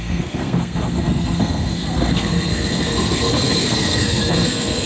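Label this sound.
tram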